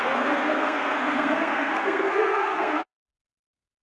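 Football stadium crowd noise: a steady din with faint, indistinct voices in it, cutting off abruptly about three seconds in.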